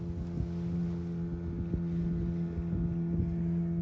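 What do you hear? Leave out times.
Fishing boat's engine running steadily under way, a constant drone, with wind buffeting the microphone.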